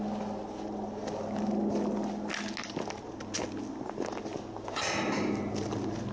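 Footsteps crunching on a gravel and dirt woodland path, with a few sharper steps in the middle, over a low steady hum. A brief rush of noise comes about four and a half seconds in.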